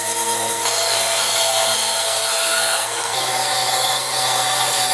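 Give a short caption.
Wood lathe running with sandpaper held against a spinning lime-wood maraca body: a steady rubbing hiss over the motor's hum.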